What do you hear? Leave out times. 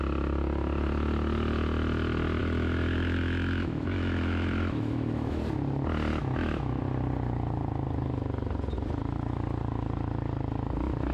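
Yamaha Raptor 700R ATV's single-cylinder four-stroke engine running under changing throttle, its pitch rising and falling, with a few short clatters along the way.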